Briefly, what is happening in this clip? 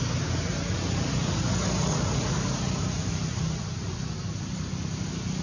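Steady motor-vehicle traffic noise, with a continuous low engine hum under a hiss of passing traffic.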